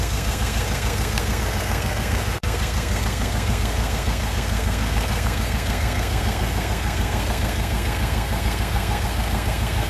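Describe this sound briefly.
A Spezio light airplane's Lycoming O-290 four-cylinder engine idling steadily with its propeller turning.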